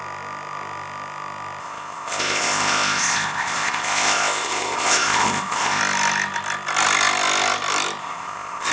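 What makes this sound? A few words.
bench grinder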